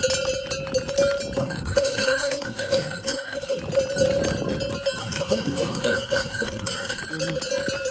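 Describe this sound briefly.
Bells on the horses' harness ringing continuously as the horses walk, a steady jangling tone, with hooves stepping on a stone path.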